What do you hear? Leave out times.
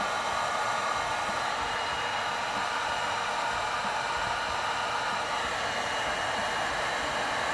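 Heat gun running steadily, blowing hot air to dry freshly cleaned brass clock wheels.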